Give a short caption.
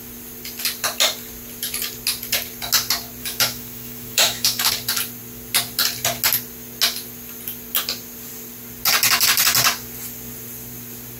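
Typing on a computer keyboard.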